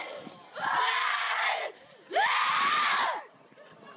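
Two loud, drawn-out screams from a person, each about a second long, rising then falling in pitch.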